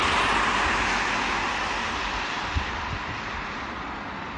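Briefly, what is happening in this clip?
Road traffic.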